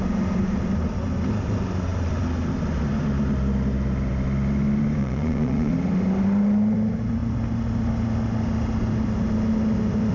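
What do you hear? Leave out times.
Motorcycle engine under way on a climbing mountain road, its pitch rising and dropping several times with throttle and gear changes. A steady rush of wind noise runs underneath.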